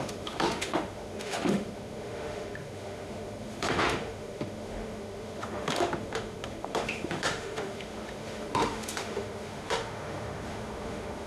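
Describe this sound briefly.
Scattered clicks and taps, in irregular clusters, as a baby handles and chews a plastic cup in a bubble-filled kitchen sink, with a faint steady hum underneath.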